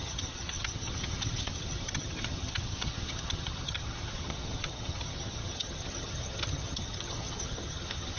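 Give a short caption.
Bonfire of dry sticks burning, crackling with irregular sharp pops over a low steady rumble.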